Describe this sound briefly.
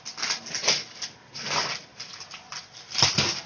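Small plastic bags of diamond-painting beads crinkling and rustling as they are handled, with scissors snipping a bag open.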